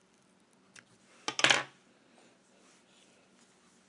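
Small scissors snipping: a faint click about a second in, then a louder, quick snip half a second later.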